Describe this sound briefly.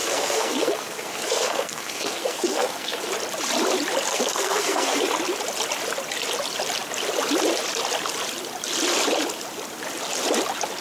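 Small lake waves lapping and splashing irregularly against shoreline rocks.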